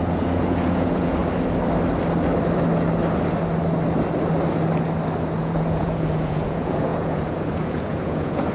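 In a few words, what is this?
waves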